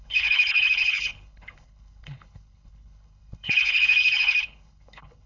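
Telephone bell ringing twice, each ring about a second long with a fast warble.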